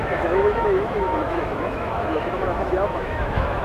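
Indistinct voices of footballers and onlookers calling out across the pitch, too far off to make out words, over a steady outdoor background.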